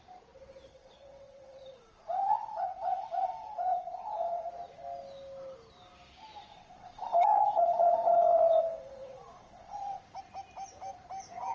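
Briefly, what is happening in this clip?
Zebra dove (perkutut) cooing in repeated phrases of quick, stuttering notes, four phrases in all.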